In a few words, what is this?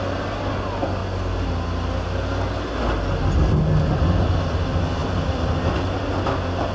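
excavator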